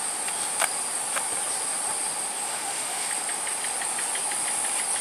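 Swamp insects droning steadily at a high pitch, with a weaker lower drone beneath. Two short clicks come a little over half a second in, and faint rapid ticking is heard near the end.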